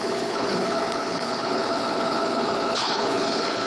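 Steady electrical hum of room equipment with a few faint high tones running through it, and a short rustle about three seconds in.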